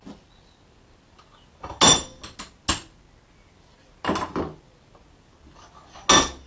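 Hammer blows on a hollow punch over the end of a steel inner cable held in a former clamp in a vice, splaying the wire end into a mop-top head ready for a soldered nipple. Two loud, ringing metal strikes, about one and a half seconds in and near the end, with a few lighter clinks after the first and a softer clatter of metal in between.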